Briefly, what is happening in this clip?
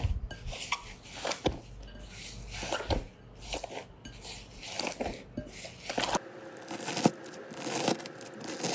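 Slime being handled up close. First, fluffy slime is squished and pressed by fingers.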